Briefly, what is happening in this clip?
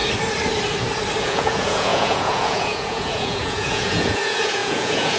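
Container freight train's loaded flat wagons rolling past at speed: a steady rumble of wheels on rails with a constant whine over it.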